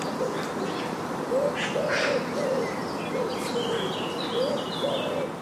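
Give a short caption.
A woodland bird soundtrack: low bird calls repeated in quick runs, with high chirps of small birds over them.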